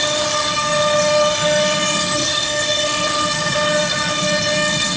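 CNC router spindle running with a steady high whine while its end mill cuts into a walnut board, over a rough hiss from the cut.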